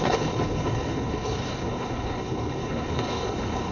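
Iveco lorry's diesel engine running low and steady, heard from inside the cab as the truck creeps forward, with one sharp click about a third of half a second in.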